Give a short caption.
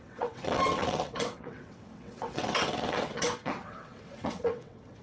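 Hydraulic floor jack being pumped by its long handle to lift the front of an SUV: a faint, irregular string of clicks and creaks with the pump strokes.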